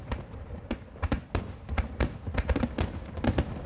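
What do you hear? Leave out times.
Fireworks display in a rapid-fire barrage.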